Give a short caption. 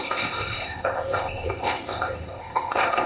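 Perforated steel skimmer scraping and knocking against a metal kadai as fried sitabhog strands are scooped out of the oil. The knocks are irregular and have a short metallic ring.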